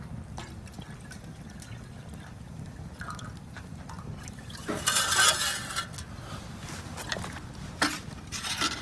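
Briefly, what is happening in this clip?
Water poured from a canteen into a titanium canteen cup, splashing in several separate spurts.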